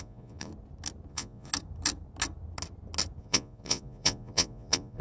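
Delrin gear pair turning over with a sharp click about three times a second, evenly spaced, one catch per turn, the sign of the rolled-over tooth that the maker says is causing problems. A few louder knocks come near the end.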